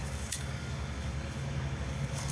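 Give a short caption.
Scissors snipping through garlic leaves, heard as a few sharp clicks.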